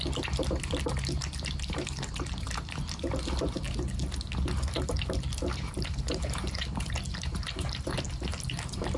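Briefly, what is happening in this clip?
Cats eating wet cat food from bowls: faint, irregular wet chewing and lapping clicks throughout, over a low steady background hum.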